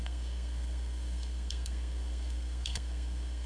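Two sharp clicks of keys on a computer keyboard, about a second apart, with a few fainter ticks before them, over a faint steady low hum.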